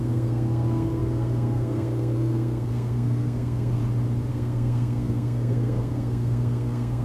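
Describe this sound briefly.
A steady low mechanical hum, with a fainter steady drone above it, like a fan or small motor running.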